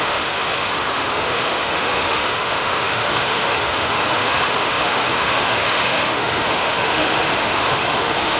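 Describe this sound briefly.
MBB/Eurocopter BK 117 helicopter running on the ground with its rotors turning. A steady turbine whine sits over the rotor noise as it waits on the pad ahead of take-off.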